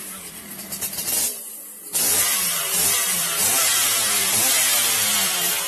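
Yamaha RX-King two-stroke single-cylinder engine running through an aftermarket "standard racing" exhaust muffler. It runs steadily, dips briefly, then from about two seconds in it is revved repeatedly, the pitch rising and falling.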